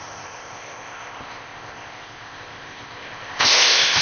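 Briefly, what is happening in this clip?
Small novelty firework lit and going off.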